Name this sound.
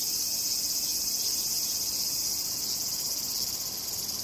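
cicada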